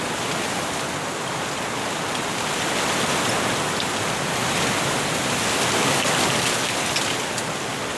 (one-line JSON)
{"title": "Digulleville, France - Wind in bamboos", "date": "2015-12-08 14:21:00", "description": "Wind in bamboos, Zoom H6", "latitude": "49.71", "longitude": "-1.86", "altitude": "21", "timezone": "Europe/Paris"}